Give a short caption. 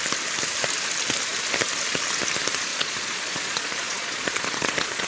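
Steady monsoon rain falling, a continuous hiss of the downpour with a dense patter of close, sharp individual drop hits.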